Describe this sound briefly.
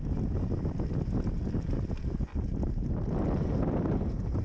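Mountain bike riding fast down a rough dirt trail, with heavy wind buffeting on the microphone and a steady stream of rattles and knocks from the bike over the ground.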